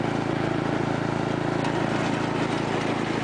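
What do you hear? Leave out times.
Sears Craftsman lawn tractor's 12 hp Briggs & Stratton engine running steadily through an MTD-style muffler while the tractor is driven along.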